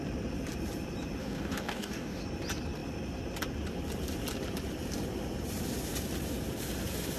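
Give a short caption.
Ramen broth boiling in a wide pan on a portable gas stove: a steady low rumble with scattered pops.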